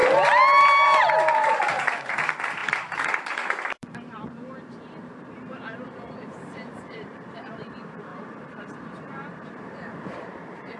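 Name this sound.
voice, car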